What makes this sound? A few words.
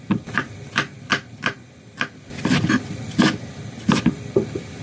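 knife chopping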